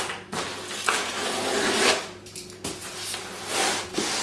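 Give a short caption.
A polystyrene shipping box being worked open by hand.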